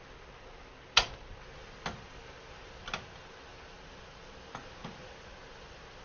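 Scattered sharp metallic clicks and taps inside a steel breaker panel as a bare copper ground wire is worked into the ground bar: one loud click about a second in, then a few fainter ones.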